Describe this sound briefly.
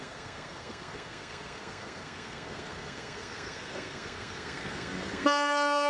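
Esslinger diesel railcar train approaching with a rising rumble.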